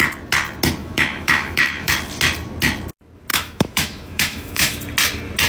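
A hammer striking a block of ice again and again, about three blows a second, with a brief break a little past the middle.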